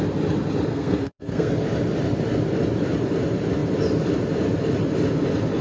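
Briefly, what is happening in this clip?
A diesel locomotive's engine idling steadily at close range, with a low, even hum.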